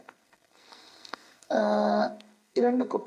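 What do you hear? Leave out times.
A man's voice speaking in short, drawn-out phrases.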